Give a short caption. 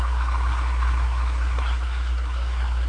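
Steady low hum of a running motor.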